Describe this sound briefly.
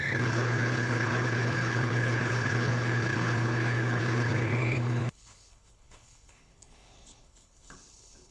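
Metal lathe running with a steady hum and whine while a parting tool cuts a thread relief into the shank.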